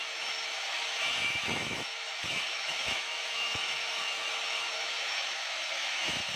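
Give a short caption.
Electric angle grinder cutting into rusted steel: a steady high whine, with a harsher grinding noise that comes and goes many times as the disc bites into the metal and eases off.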